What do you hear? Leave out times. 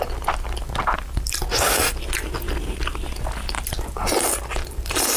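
A person chewing and slurping jajangmyeon (thick noodles in black bean sauce) and glazed eel: a continuous run of irregular mouth sounds.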